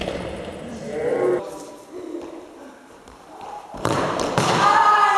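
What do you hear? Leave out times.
Football kicked in an echoing sports hall.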